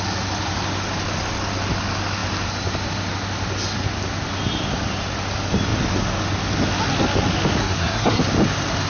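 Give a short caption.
Speedcraft spray-injection pothole repairing machine at work: its engine runs steadily under a loud rushing hiss from the boom nozzle blasting emulsion and stone chippings onto the road.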